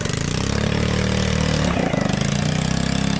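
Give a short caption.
Small petrol engine of a motorized picnic table running as it drives.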